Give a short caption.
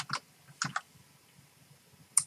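Computer mouse clicking.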